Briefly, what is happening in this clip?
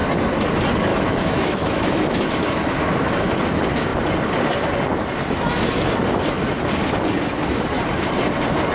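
Metre-gauge passenger train running: a steady rumble and clatter of wheels on rail with occasional sharp clicks.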